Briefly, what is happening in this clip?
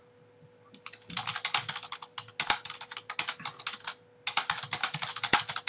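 Typing on a computer keyboard: two quick runs of keystrokes with a short break between them.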